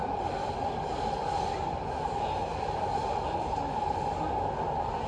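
Metro train running at speed through a tunnel, heard from inside the carriage: a steady rumble of wheels on rail with an even roar that does not let up.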